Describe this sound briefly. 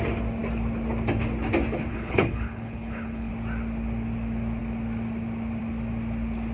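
Hankyu 8300 series train standing at a station: sliding doors thumping shut.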